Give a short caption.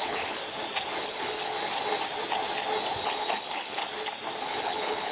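Hand-held immersion blender running in a tall beaker, puréeing roasted eggplant, garlic and tahini into a thick paste.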